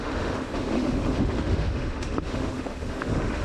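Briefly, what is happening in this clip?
Mountain bike descending a loose, rocky dirt trail: wind rushing over the camera microphone, with the tyres crunching over gravel and the bike rattling in a steady stream of small knocks.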